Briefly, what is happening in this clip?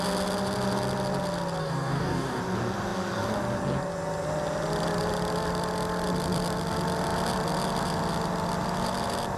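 Electric motors and propellers of an FPV multirotor drone, heard from its onboard camera.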